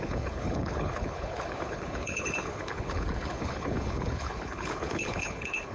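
Wind buffeting the microphone over the rolling noise of a bicycle ride on a paved path, with short high pips in quick runs of three or four, once about two and a half seconds in and again near the end.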